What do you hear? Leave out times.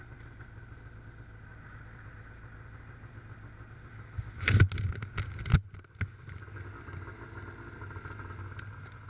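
Ski-Doo snowmobile engine idling.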